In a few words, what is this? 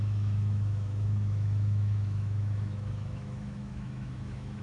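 motor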